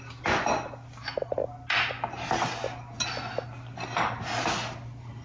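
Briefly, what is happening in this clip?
Glass mixing bowls and a spoon knocking and clinking as they are picked up and set down on a wooden cutting board: a series of sharp knocks.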